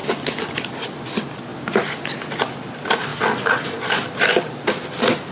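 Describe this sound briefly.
Scissors cutting a cup.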